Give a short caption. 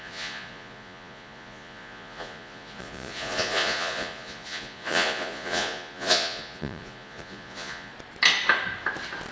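Scattered metal clanks, knocks and clicks, a few with a short ring, from handling a heavy rear leaf spring and its mounting hardware under a car on a lift.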